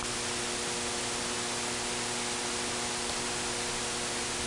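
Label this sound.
electrical hum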